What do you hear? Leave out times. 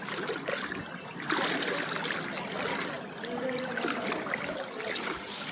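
Knee-deep floodwater sloshing and trickling as people wade through it and push a motor scooter along.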